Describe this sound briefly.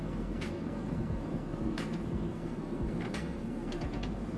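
JCB 3DX backhoe loader's diesel engine running steadily while the backhoe digs.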